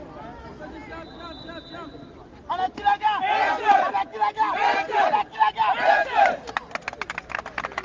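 A football team in a huddle shouting a loud rallying cry together, several voices at once, starting about three seconds in after quieter talk. It ends in a run of sharp claps as the huddle breaks.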